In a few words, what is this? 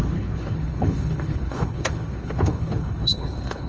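shoe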